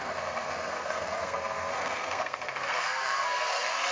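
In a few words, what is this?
snowmobile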